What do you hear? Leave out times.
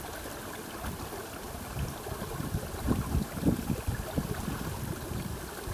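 Steady rushing outdoor ambience, a noisy wash like moving air or water.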